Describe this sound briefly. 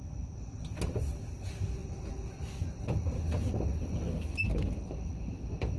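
A steady high-pitched chirring of night insects, with about six scattered sharp pops from distant fireworks.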